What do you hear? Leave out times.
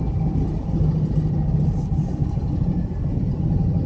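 Car engine and road noise heard from inside the cabin, a steady low rumble.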